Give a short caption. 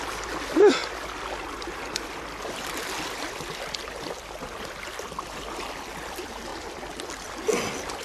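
Fast-flowing river water rushing and splashing steadily.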